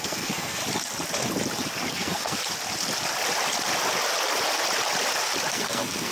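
Water lapping and splashing against a boat's hull, with wind buffeting the microphone; many small splashes and knocks throughout.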